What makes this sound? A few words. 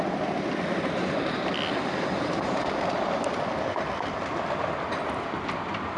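tram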